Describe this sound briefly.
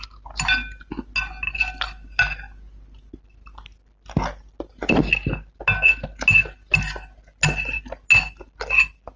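Close-miked eating of black bean noodles.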